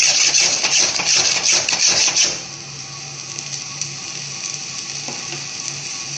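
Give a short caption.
A spatula scrapes and stirs a thick egg-noodle and vegetable mixture in a nonstick pan.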